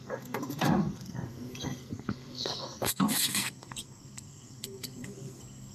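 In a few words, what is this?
nest box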